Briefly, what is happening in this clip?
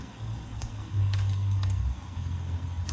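Several sharp plastic clicks as wiring-loom connectors are pushed onto the LS1 V8's fuel injectors, over an uneven low rumble.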